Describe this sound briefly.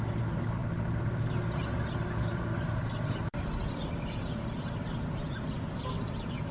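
A steady low hum with a few overtones, as from a running engine or machine, jumping suddenly to a different pitch and loudness a few times, with many short high chirps or ticks scattered over it.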